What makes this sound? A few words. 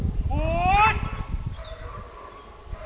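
dog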